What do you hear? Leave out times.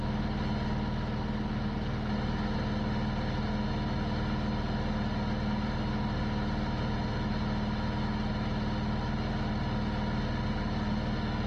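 Pietenpol Air Camper's Corvair air-cooled flat-six engine and propeller running steadily in level cruise flight, a constant drone that holds one pitch, mixed with wind rush.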